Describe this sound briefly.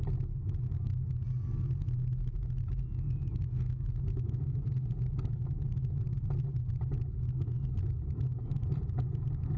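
Steady low rumble of a roller coaster train running along its steel track, heard from a camera on the front of the train, with wind on the microphone.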